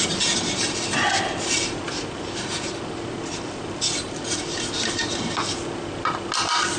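Scattered clicks and light knocks from a hard plastic GPS mounting bracket being handled and turned over in the hands, with a quick run of clicks near the end. A faint steady hum lies underneath.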